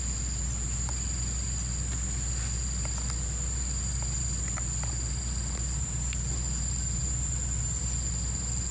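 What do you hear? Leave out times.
Forest insects: a steady high-pitched drone.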